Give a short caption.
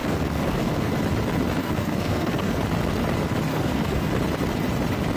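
Steady aircraft turbine noise, a constant rushing drone with a thin high whine that holds one pitch and never changes.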